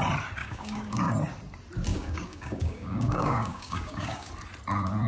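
Staffordshire bull terrier growling in repeated short bursts while play-wrestling with a cat.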